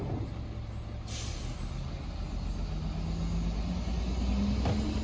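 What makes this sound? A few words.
garbage truck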